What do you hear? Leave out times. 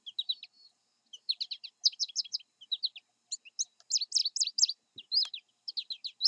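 American goldfinch singing: bursts of rapid, high twittering phrases separated by short pauses, a few holding a brief steady note.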